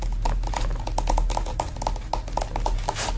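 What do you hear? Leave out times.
Rapid finger tapping on a stretched painting canvas and its wooden frame, held close to the microphone.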